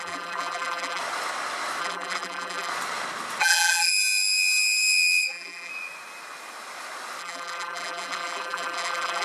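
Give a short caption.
DD51 twin-engine diesel-hydraulic locomotive running, its noise swelling and easing.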